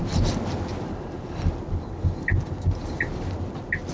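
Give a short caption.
Tesla turn-signal indicator ticking inside the cabin.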